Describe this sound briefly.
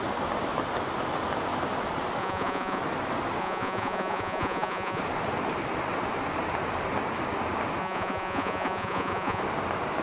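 Rain falling steadily onto waterlogged ground and a roof, an even hiss.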